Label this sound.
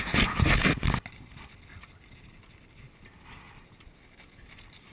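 camera handling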